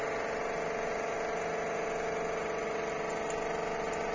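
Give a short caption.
Boat engine running steadily with a deep drone.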